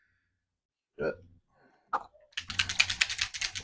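A paint bottle being shaken, rattling in a fast run of sharp clicks, about eight a second, starting about two and a half seconds in. Two brief single sounds come before it.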